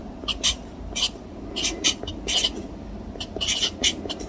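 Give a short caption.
Felt-tip marker writing on notebook paper: faint, short scratchy strokes, one after another, as characters are written by hand.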